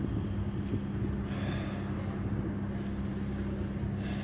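An engine running steadily with an even, unchanging low hum.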